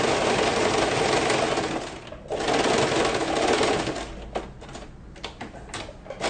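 Electric domestic sewing machine stitching in bursts: it runs for about two seconds, stops briefly, runs again, then goes quieter with a few clicks before starting up again near the end.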